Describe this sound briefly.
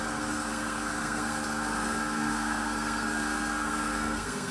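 SYIL X5 CNC mill running an end mill through the workpiece under flood coolant: a steady whine of several pitched tones over the hiss and splash of the coolant jets.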